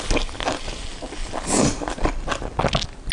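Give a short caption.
A person biting into and chewing soft steamed buns up close: a continuous run of mouth clicks and smacks while she chews.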